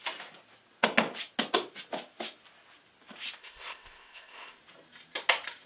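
Plant pots and small objects being handled and set down on a metal-framed glass shelf: a quick run of knocks and clinks about a second in, then a few more scattered taps.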